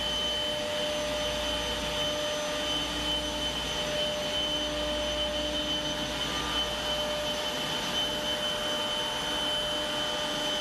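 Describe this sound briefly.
Industrial blower running steadily: an even rush of air with a constant whine over it, typical of a CNC router's vacuum hold-down pump.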